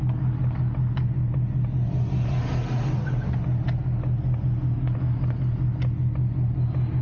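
Car engine and exhaust running with a steady deep drone, heard from inside the cabin while the car rolls at low speed. A brief rush of hiss swells and fades about two and a half seconds in.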